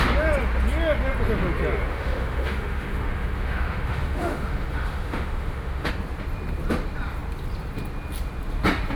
Penglai Park, Shanghai - in the park
Playing cards, Bells from schools, Binaural recording, Zoom H6+ Soundman OKM II
Huangpu, Shanghai, China, 27 November 2013